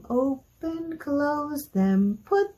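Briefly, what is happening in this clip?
A woman singing a children's hand rhyme very slowly, drawing out each phrase.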